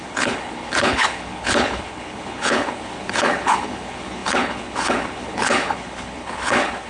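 Kitchen knife slicing an onion on a plastic cutting board: about a dozen sharp chops, irregularly spaced, roughly one to two a second.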